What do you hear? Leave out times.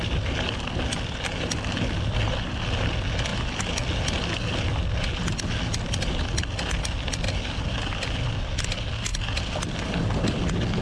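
Wind buffeting the microphone over the rumble of a knobby off-road tyre rolling on a dirt and gravel track.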